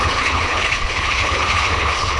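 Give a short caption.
Big Thunder Mountain Railroad mine-train roller coaster running along its track through a rock tunnel: a steady, loud rumble of wheels on rails.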